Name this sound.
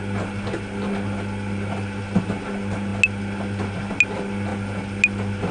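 washing machine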